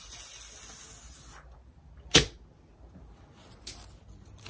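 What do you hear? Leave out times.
Handling noises from a felt Christmas stocking with iron-on lettering.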